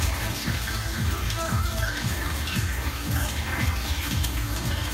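Karaoke backing track playing through the TV speakers, heard mostly as a low beat of about three thumps a second.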